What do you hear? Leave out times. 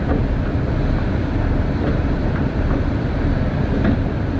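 Heavy diesel logging machinery running steadily: a grapple skidder driving across the landing near a Tigercat knuckleboom loader, a continuous low engine rumble.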